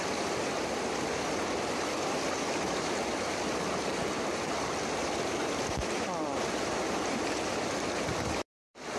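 A river flowing, a steady rushing of water. About six seconds in there is a sharp click and a short vocal sound, and near the end the sound cuts out completely for a moment.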